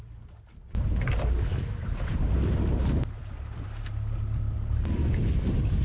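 Wind buffeting the microphone on an open fishing boat at sea: a loud, low rumble that jumps up about a second in and eases a little past the halfway point, with a few sharp clicks.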